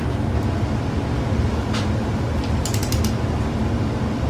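Torque wrench working an ARP head bolt on an LQ4 6.0 cylinder head during the 50 ft-lb pass: a sharp click at the start, then a few light ratcheting clicks about two and three seconds in, over a steady low room hum.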